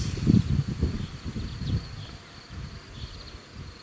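A steady high-pitched insect trill. Irregular low rumbling noise, loudest over the first two seconds, dies away after that.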